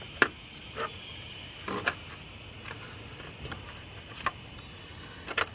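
Plastic electrical connectors in a car's engine bay being handled and pushed together by hand: about four sharp clicks and a few smaller knocks over a steady low background noise.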